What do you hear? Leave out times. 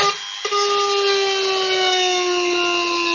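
Guild rotary tool with a cutting bit running at high speed, cutting a square hole in an ABS plastic project box through a 3D-printed jig. It gives a steady whine whose pitch sinks slowly as it cuts, with a few short scraping knocks.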